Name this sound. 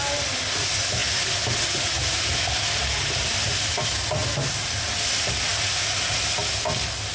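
frying pan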